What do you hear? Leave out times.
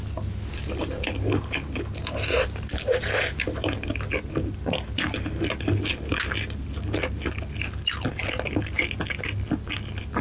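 Close-miked chewing of mango cream cake (soft sponge, whipped cream and mango pieces): a dense run of small wet mouth clicks and smacks.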